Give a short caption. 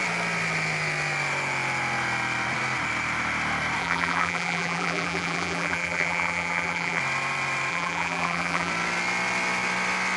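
Sport motorcycle engine heard onboard at track speed under a heavy rush of wind.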